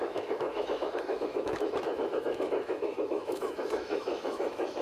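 LGB garden-scale model train running along its track, heard from a camera riding on it: a steady mechanical running noise that pulses evenly at about five beats a second.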